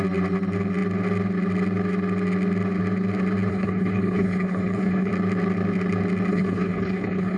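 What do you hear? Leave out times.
DJI F450 quadcopter's brushless motors and propellers in flight, a steady droning hum holding a nearly constant pitch, picked up by a camera mounted on the frame.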